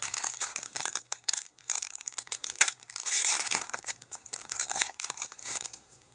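A foil trading-card booster pack wrapper crinkling and crackling as hands work it open. The sound is loudest about three and a half seconds in and dies away about a second before the end.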